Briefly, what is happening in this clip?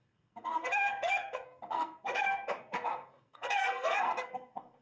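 Chickens clucking over and over in quick, even runs, broken by a few short pauses.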